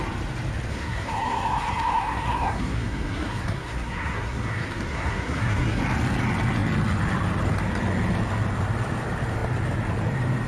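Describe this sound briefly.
Hornby OO gauge model trains running through a station.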